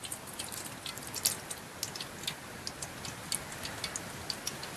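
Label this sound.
cooking fire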